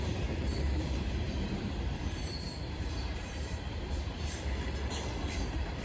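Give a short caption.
Freight train horn at a grade crossing: a long blast, a short one and another long one, over the low rumble of the passing diesel locomotives.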